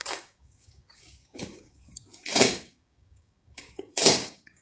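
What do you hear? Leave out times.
Felt doll clothes on a fabric quiet book being pulled off and pressed back on: a handful of short scratchy rasps with quiet between.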